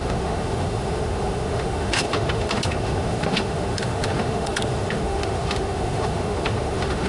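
Glass canning jars lifted out of a water-bath canner with a metal jar lifter and set down, giving scattered small clinks and taps over a steady low hum.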